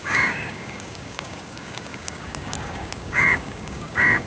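A crow cawing three times: short harsh calls, one near the start and two close together near the end, with faint scattered clicks between them.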